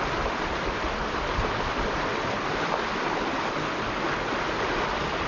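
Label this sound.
river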